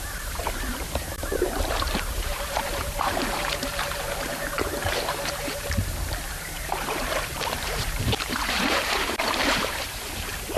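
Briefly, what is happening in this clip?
Water splashing and sloshing as a bull moose wades through a shallow river, with many short splashes.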